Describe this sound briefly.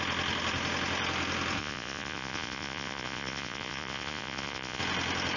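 John Deere four-cylinder turbo diesel engine of a Husqvarna FS6600 concrete saw idling steadily.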